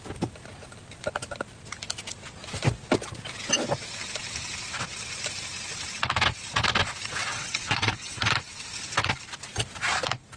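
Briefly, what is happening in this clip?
A cleaver chops rapidly through green onions onto a wooden chopping board.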